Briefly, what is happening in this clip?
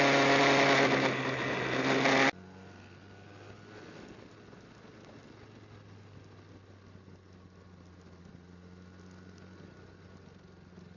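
Go-kart engine running at speed, picked up by an onboard camera, loud and steady.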